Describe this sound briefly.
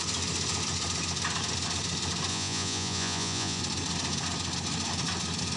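A combine harvester runs steadily as it cuts wheat: a continuous engine drone mixed with the noise of its cutting and threshing machinery.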